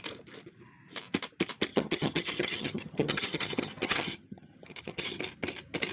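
Hard plastic toy parts clicking and rattling as they are handled and fitted together, a quick run of sharp clicks, a short pause, then more.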